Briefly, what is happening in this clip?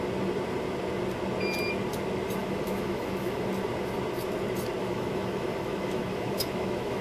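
A fan running with a steady hum.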